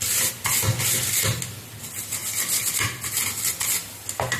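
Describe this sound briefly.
Irregular rubbing and scraping strokes as a freshly soldered circuit board is scrubbed to clear flux residue from around a new regulator chip.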